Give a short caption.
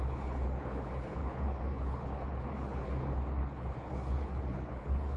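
MTR M-Train metro car running through a tunnel, heard from inside the carriage: a steady deep rumble of wheels on rail and running gear.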